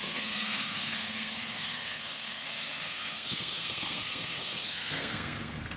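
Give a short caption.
Electric angle grinder running with an abrasive disc ground against the steel edge of a forged curved knife blade: a steady motor whine under loud hissing grinding noise.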